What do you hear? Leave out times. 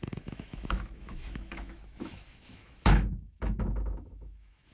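A caravan's light wooden washroom door being opened by its lever handle: a run of clicks and knocks.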